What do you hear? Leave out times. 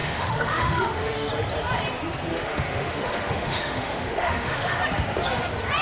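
Indoor volleyball being played in a big echoing hall: the ball is struck again and again with sharp slaps, over a steady din of players' and spectators' voices from the surrounding courts.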